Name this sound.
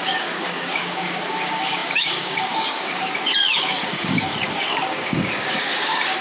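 birds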